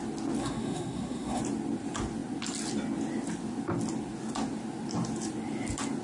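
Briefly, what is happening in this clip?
Pieces of raw, oiled and seasoned beef being handled and packed into an enamel pot: soft wet squishing with scattered light clicks and taps, over a low steady hum.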